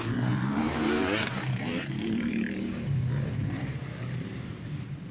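Enduro motorcycle engine revving hard as the bike accelerates past. Its pitch rises about a second in, then drops lower and fades as it pulls away.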